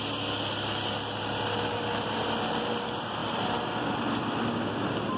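Road-construction vehicles, a line-painting machine and work trucks, running steadily. There is a constant hiss over the low engine hum.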